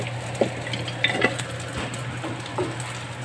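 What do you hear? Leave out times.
Wooden spatula stirring and tossing spaghetti in a stainless steel frying pan, with irregular soft scrapes and taps against the pan over a light sizzle of butter and sausage. A steady low hum runs underneath.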